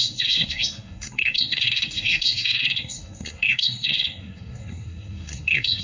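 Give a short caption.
Caged female prenjak calling persistently.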